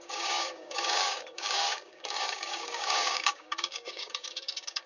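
Cloth rustling in a series of soft swishes as fabric is handled and turned, then a quick run of small clicks from scissors snipping into the curved neck seam allowance.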